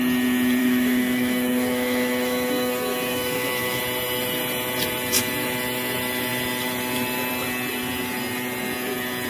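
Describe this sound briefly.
Homemade CNC gantry's drive motors humming as they carry a spring-loaded ballpoint pen across a plywood sheet, marking out parts.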